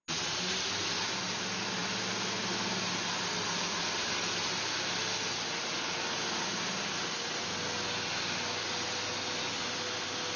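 2x72 belt grinder running with a forged steel knife blade pressed flat against the belt over the platen (linear grinding): a steady, loud grinding hiss over the motor's hum, throwing sparks. It starts abruptly just after the start.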